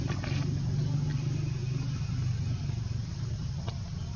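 A motor vehicle's engine running nearby as a low steady hum that slowly fades, under a constant high insect drone, with a few faint clicks.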